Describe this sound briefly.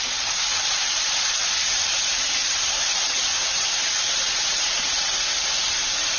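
Freshly added chopped onions frying in hot oil with cumin seeds in a kadhai.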